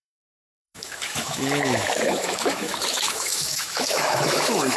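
A canoe being paddled, with water trickling and splashing, a few light knocks, and people's voices talking low. It starts suddenly about a second in, after silence.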